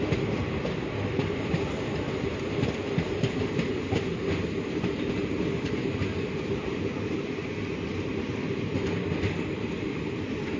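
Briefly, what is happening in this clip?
Passenger train running on the rails.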